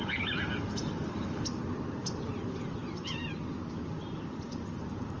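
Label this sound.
scrub-jay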